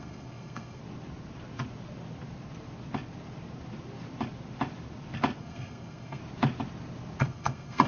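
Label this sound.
screwdriver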